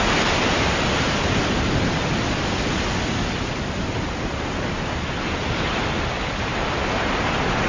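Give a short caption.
Ocean surf washing up on a sandy beach.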